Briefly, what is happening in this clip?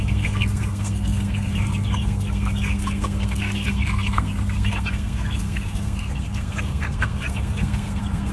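A large flock of broiler chickens clucking continuously, many short calls overlapping, over a steady low hum.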